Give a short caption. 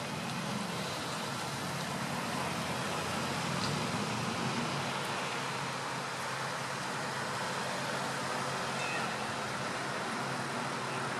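Steady street traffic noise with the low hum of idling vehicle engines.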